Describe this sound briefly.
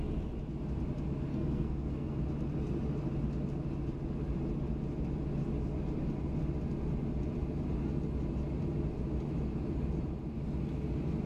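Cabin noise of a Boeing 737-800 taxiing after landing: a steady low rumble from its CFM56 engines at taxi power.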